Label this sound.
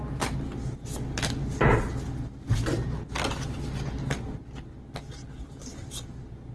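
playing cards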